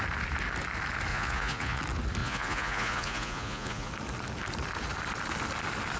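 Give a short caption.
Canyon Strive CFR mountain bike riding down a rocky trail: tyres crunching over gravel and stones, with rattling from the bike and rumble on the camera microphone, a steady rush full of small clicks and knocks.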